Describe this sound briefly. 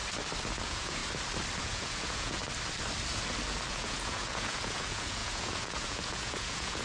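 Heavy rain drumming on an umbrella overhead: a dense, irregular patter of drops, steady throughout.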